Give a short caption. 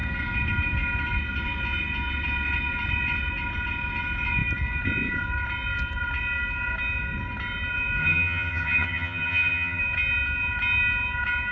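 Railroad grade-crossing bells ringing steadily over the rumble of a passing train.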